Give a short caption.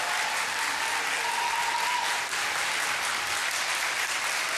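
A large concert hall audience applauding steadily, with a few voices shouting and cheering over the clapping.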